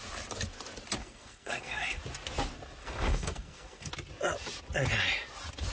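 Scattered knocks and rustles of someone moving about inside an old car's cabin, with a heavier low thump about three seconds in.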